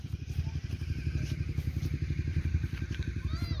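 A small engine running with a rapid, even low putter.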